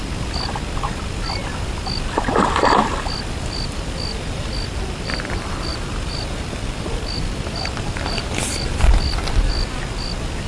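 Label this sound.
outdoor ambience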